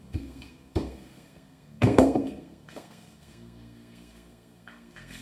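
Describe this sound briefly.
Wooden rolling pin knocking on the table while dough is rolled out: a few sharp knocks.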